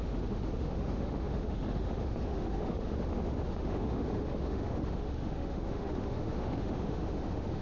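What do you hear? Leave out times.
Cabin sound of an Airbus A320-family jet's engines at takeoff power during the takeoff roll, with a heavy rumble from the runway.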